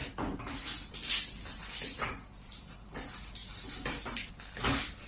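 Scattered clicks, knocks and rubbing of hard plastic cordless-vacuum parts being handled and fitted together, loudest about four and a half seconds in.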